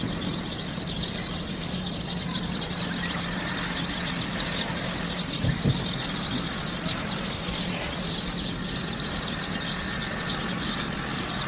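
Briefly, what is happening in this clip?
Steady outdoor background noise with faint bird chirps, broken by a few short clicks.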